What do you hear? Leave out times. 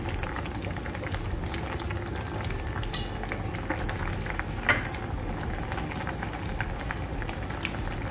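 Rice boiling in water in a stainless steel pan over a high gas flame: a steady bubbling with many small pops, as the excess water is cooked off from the nearly done rice.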